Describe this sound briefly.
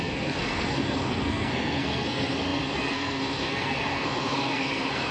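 Tank cars and autorack cars of a freight train rolling past close by: the steady rumble and clatter of steel wheels on the rails.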